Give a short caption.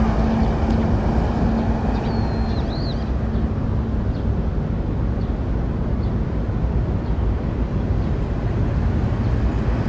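Steady low engine drone with a constant hum, continuous through the whole stretch.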